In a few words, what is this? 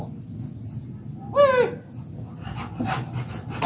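dog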